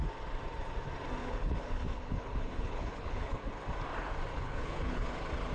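Motorcycle on the move: heavy wind buffeting on the microphone over the engine and road noise.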